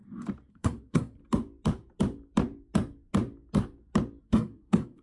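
A jar of Maybelline Fit Me loose finishing powder knocked against a hard surface about fourteen times, roughly three sharp, hollow knocks a second, stopping shortly before the end: tapping the powder loose into the sifter before setting the face.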